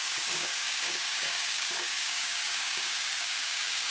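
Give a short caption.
Chopped onion, carrot, celery and garlic sizzling in hot oil in a skillet as they go in to sauté: a steady hiss.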